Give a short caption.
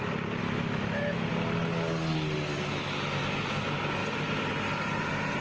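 New Holland 480 tractor's diesel engine running steadily under load as it pulls a trolley heavily loaded with sugarcane.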